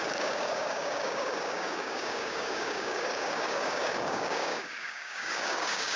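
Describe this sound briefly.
Wind rushing over a helmet camera's microphone under an open ram-air parachute canopy.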